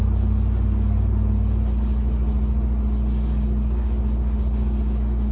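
A steady low motor hum, its tone shifting slightly about one and a half seconds in.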